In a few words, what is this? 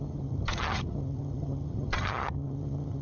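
gunshot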